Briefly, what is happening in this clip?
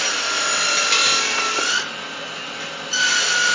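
Small bench circular saw cutting narrow white knife-handle pieces.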